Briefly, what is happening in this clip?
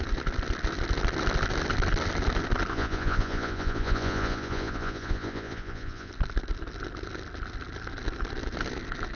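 Go-kart engine running continuously, heard from on board the kart, its note rising and falling as the kart is driven round the track, over a heavy rumble.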